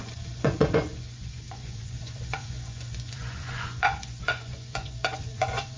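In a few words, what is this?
frying pan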